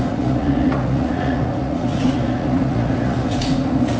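A comb being pushed back through hair to tease it, giving a few faint scratchy rustles over a low steady hum.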